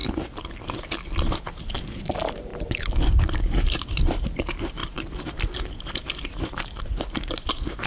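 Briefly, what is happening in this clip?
Close-miked biting and chewing of pomelo segments: irregular crunches and mouth clicks.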